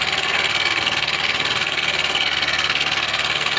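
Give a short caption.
Engine idling, an even drone that holds steady without changing pitch or level.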